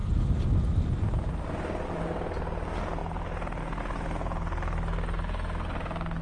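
Helicopter running, a steady low drone of rotor and engine with a fast even flutter. A heavier rumble in the first second or so eases to a steady level.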